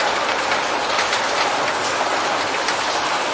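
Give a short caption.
Steady rain: an even hiss of many falling drops, with countless small drop ticks throughout.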